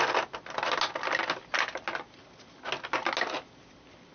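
Clear plastic blister tray of a Nendoroid figure crackling and clicking as the small sword parts are pried out of it by hand, in three bursts that stop a little before the end.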